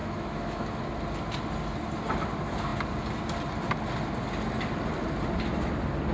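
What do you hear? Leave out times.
Liebherr 954 demolition excavator's diesel engine running steadily under hydraulic load.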